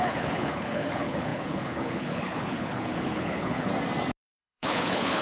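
Steady low rumble of distant traffic, with a short faint tone near the start. It drops out briefly about four seconds in, and a louder steady hiss follows.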